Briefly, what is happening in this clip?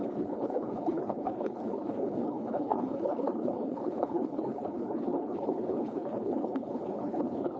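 Steady, muffled bubbling rush of water around the FiFish V6 underwater drone, picked up by the drone's own camera as it climbs, with a few faint clicks.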